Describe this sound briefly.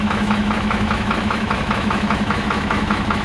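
Mercedes-Benz Atego 2628 truck's diesel engine idling steadily.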